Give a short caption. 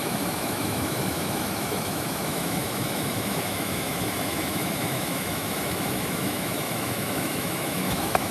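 Steady rush of river water flowing.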